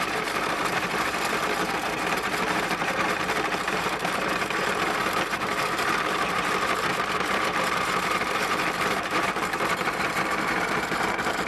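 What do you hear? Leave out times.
Belt-driven cast-iron meat grinder running steadily while its auger grinds bread into crumbs through the perforated plate: a continuous machine hum with several steady tones.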